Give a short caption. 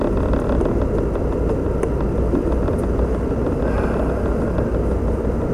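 Steady low road and engine noise inside a car, with faint, muffled voices of a conversation beneath it.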